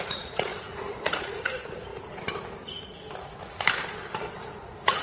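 A badminton rally: several sharp racket-on-shuttlecock hits a second or more apart, with short high squeaks of court shoes on the hall floor between them.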